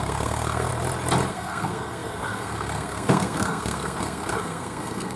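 Mahindra 475 DI tractor's four-cylinder diesel engine running steadily as it tows a loaded trailer, with two sharp knocks about a second and a half and three seconds in.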